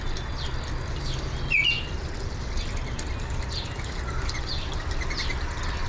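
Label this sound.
oriole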